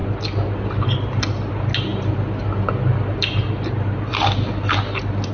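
A person biting and chewing food with raw pok choy leaf, close to the microphone: a string of short crisp crunches and mouth clicks, the loudest about two seconds in and a cluster between four and five seconds.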